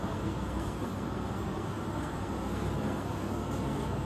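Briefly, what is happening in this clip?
Steady low hum of room air conditioning.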